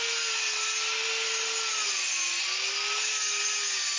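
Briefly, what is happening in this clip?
Angle grinder with a concrete grinding wheel grinding down a rough concrete and plaster edge, its motor whine dipping and recovering as the wheel bites under load.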